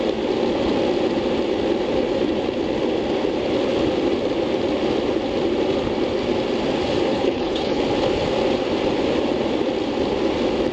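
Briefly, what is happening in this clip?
Steady rushing noise of a classic luge board rolling downhill at speed: the wheels running on asphalt, with wind over the helmet-mounted camera.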